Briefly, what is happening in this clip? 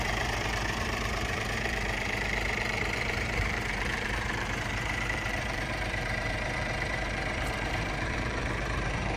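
Scania R450 tractor unit's 13-litre six-cylinder diesel engine idling steadily.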